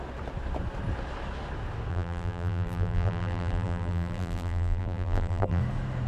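Safari vehicle's engine running, a steady low drone that grows stronger for a few seconds midway.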